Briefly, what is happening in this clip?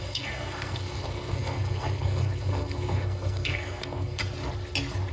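A steel spatula stirs and scrapes a thick masala gravy frying in oil in a kadai, with a few sharp knocks of the spatula against the pan.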